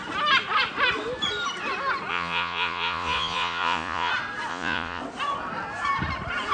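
A flock of yellow-legged gulls calling, many short repeated calls from several birds overlapping.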